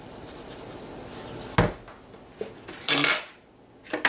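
Kitchen handling knocks: a salt container and glass baking dish clattering on a countertop. There is one sharp knock about two seconds in, then a short clatter and two quick light clicks near the end.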